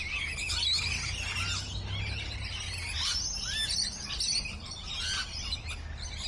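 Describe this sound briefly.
A flock of rainbow and scaly-breasted lorikeets chattering and screeching continuously, many shrill calls overlapping.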